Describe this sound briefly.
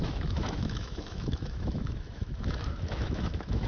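Mountain bike descending a dirt and stone trail at speed: tyres rolling over loose ground and the bike clattering and rattling over bumps, with constant wind on the microphone.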